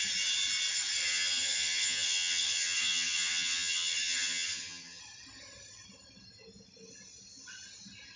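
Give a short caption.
Arc welding crackling steadily.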